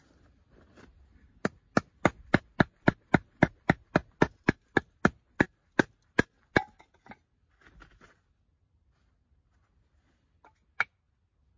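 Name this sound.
wood splitting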